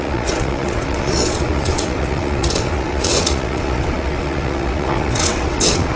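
A slicker-style pin brush raking through a chow chow's thick mane, giving a run of short, scratchy brush strokes at an uneven pace over a steady low hum.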